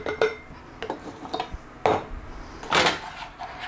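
A spoon scooping cooked vegetables out of a pan and knocking against the pan and the glass mason jars: several irregular clinks and knocks, the loudest about three seconds in.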